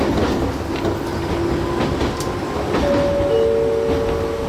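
Gakunan Railway electric train running along the line: a steady rumble with scattered clicks of the wheels over the rails. About three seconds in, two steady high tones sound together for about a second and a half.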